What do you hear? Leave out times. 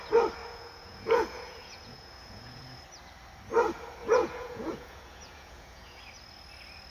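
Basset hound barking in short clusters of two to four barks, about a dozen in all, trying to get a deer to play.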